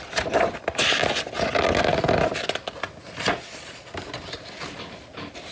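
Pages of a picture book being turned and pressed flat: paper rustling and scraping, loudest about one and a half seconds in.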